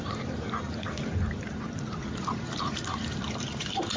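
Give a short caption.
A raccoon chewing and smacking its lips.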